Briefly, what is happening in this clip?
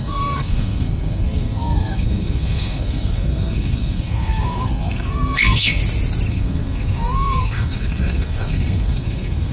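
Forest ambience: a steady high whine.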